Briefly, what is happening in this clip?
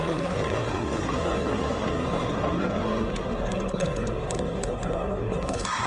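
Ballistic missile's rocket motor at lift-off: a loud, continuous rumble.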